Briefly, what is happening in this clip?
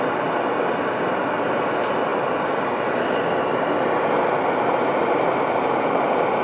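Propane torch with a high-capacity tip burning with a steady hiss while it heats aluminum coil tubing to solder a leak.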